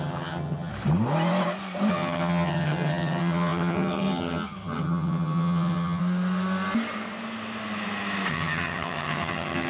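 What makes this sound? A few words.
rally car engine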